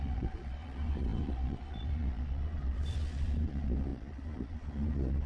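Union Pacific diesel freight locomotives approaching at speed, their engines running with a steady deep rumble and a low steady hum.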